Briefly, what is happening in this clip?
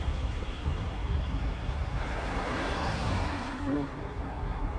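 Cars driving past on a residential street.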